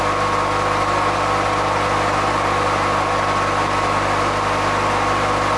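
Steady machine hum with a constant high whine, even and unbroken throughout.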